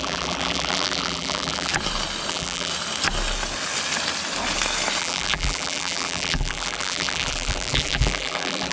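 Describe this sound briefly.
Kitchen knife slicing a red onion on a wooden cutting board.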